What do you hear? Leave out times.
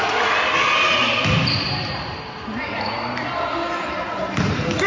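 Basketball game sounds in an echoing gymnasium.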